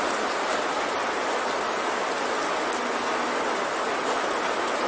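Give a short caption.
Steady rain sound, an even hiss with faint scattered ticks of drops and no deep bass, running unchanged as the masking bed of a subliminal track.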